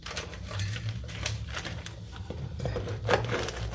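Bread knife sawing through a crusty French baguette: a run of irregular crisp crunching strokes through the crust, the strongest a little past three seconds in.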